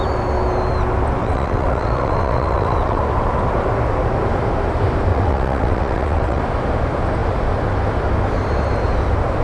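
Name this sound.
jet airliner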